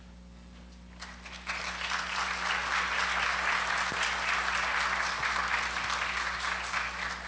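Audience applauding. The clapping starts about a second in, builds quickly, and thins out near the end.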